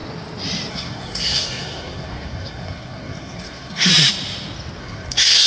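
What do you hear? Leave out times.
Birds calling by a river.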